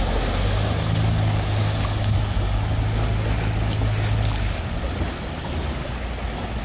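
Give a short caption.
An Audi car driving through deep floodwater: its engine running under load and water surging and splashing off its bow wave.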